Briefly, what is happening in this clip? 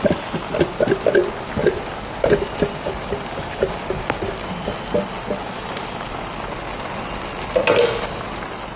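Steady sizzle of shrimp and canned jackfruit cooking in a pot on the stove.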